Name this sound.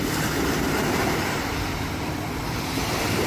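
waves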